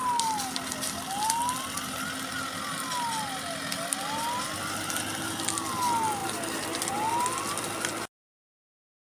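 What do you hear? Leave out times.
Fire truck engine and water pump running steadily, with a siren wailing faintly in the background.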